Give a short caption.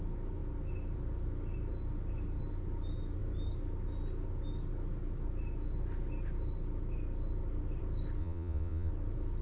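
Steady low background rumble.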